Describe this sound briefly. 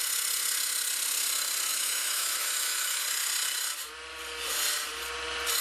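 MasterCraft 1/3 hp mini wood lathe running with a steady motor hum while a King Canada parting (cutoff) tool cuts into the spinning wood.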